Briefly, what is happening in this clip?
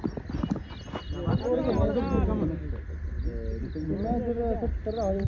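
Men's voices calling and shouting across an open cricket field, some near and some distant, over a steady low rumble.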